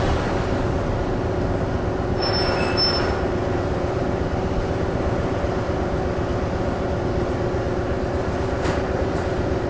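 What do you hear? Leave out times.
NS DE-II diesel-electric trainset 186 running with a steady humming and buzzing.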